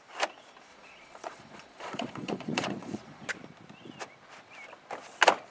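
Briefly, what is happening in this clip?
Dutch lap vinyl siding panel being worked and locked into place against the wall: a series of sharp plastic clicks and snaps with some rustling.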